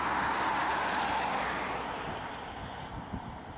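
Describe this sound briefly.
A car passing close by.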